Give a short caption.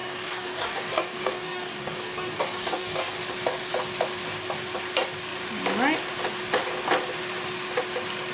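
Ground meat and meat-substitute crumbles frying in two nonstick skillets with a steady sizzle.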